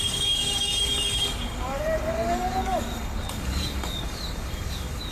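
Badminton rackets striking a shuttlecock during a doubles rally: a few sharp hits over a steady low rumble of outdoor noise.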